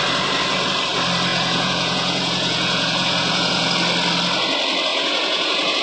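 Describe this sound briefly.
Diesel engine of heavy earthmoving machinery running at a steady idle.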